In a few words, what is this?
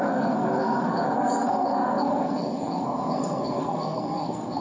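insect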